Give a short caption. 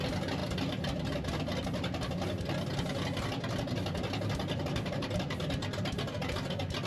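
Big-block Chevy 540 stroker V8 idling steadily through open headers with no mufflers.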